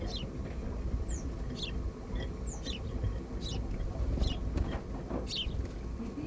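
Young sparrows chirping in a rehabilitation enclosure: repeated short, high chirps, each a quick downward sweep, about one or two a second, with a busier run of calls near the end.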